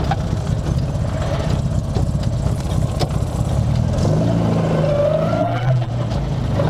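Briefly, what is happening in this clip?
Classic Mini's A-series four-cylinder engine and drivetrain running loudly, heard from inside the cabin while driving.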